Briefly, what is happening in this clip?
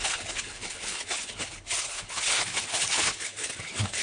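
Clear plastic wrapping film being peeled and pulled off a large Rubik's cube, crinkling and crackling in a fast, irregular run of small pops.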